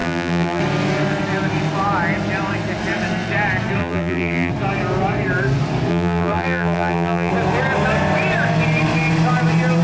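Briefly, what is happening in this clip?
A field of IMCA Sport Compact race cars, their four-cylinder engines revving around a dirt oval, pitch rising and falling as the cars accelerate, lift and pass.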